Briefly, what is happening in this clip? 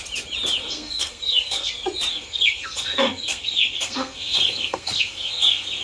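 Chickens clucking over a constant high, rapid peeping chatter, with scattered sharp knocks.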